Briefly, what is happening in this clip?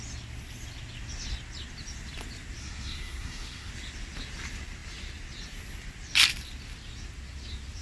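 Wind buffeting the microphone in low gusts, with a few sharp crunching, crackling sounds.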